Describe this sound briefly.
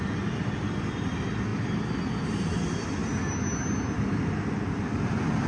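NJ Transit train rolling along the platform track with its electric locomotive at the rear.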